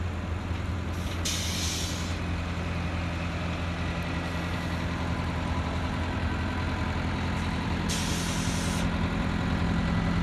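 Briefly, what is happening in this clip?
Silage bagging machines running with a steady low hum that grows gradually louder.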